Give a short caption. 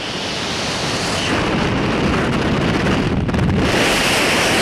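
Wind rushing over a helmet camera's microphone during a descent under an open parachute canopy.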